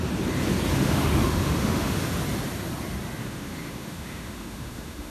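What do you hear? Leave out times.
Ocean surf: a wave breaking and washing up a sandy shore among rocks.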